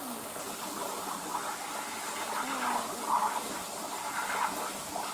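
Steady rush of water in a beaver pool, with faint voices in the background.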